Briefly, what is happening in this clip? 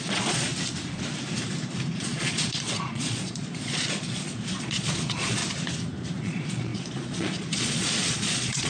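Hard plastic roof-rack foot parts clicking and knocking as they are handled and fitted together, in irregular sharp clicks over a steady low hum.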